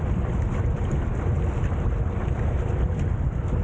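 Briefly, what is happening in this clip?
Steady low rumble of a motorized outrigger boat under way: its engine running at an even speed, mixed with wind buffeting the microphone and water noise close to the surface.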